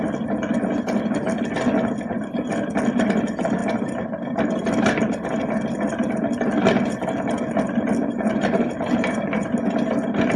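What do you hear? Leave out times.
Hand-cranked zakuri yarn-reeling tool running: its cast-iron gear wheel drives a wooden frame reel that winds yarn, whirring steadily with a fine rattle of clicks.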